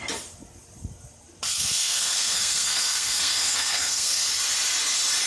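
A CNC plasma torch fires about one and a half seconds in and cuts a metal plate: a sudden, loud, steady hiss that holds unbroken.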